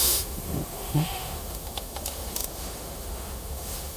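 A short breathy hiss right at the start, then a few faint clicks from a socket ratchet with an extension being worked on a fastener, around the middle.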